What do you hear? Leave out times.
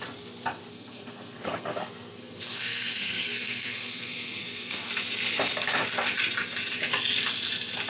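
Blackened tilapia fillets sizzling in a hot frying pan over medium-high heat as they are flipped with a spatula, with scattered taps and scrapes of the spatula against the pan.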